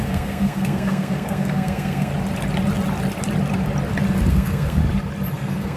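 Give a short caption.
Whole chickens deep-frying in a stall fryer: the oil sizzles and bubbles in an even hiss over a steady low hum.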